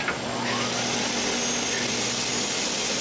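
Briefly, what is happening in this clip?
Miyano BNX-51MSY CNC lathe drilling with two tools cutting at once, one on the main spindle and one on the sub-spindle: a steady hiss of cutting over a low machine hum.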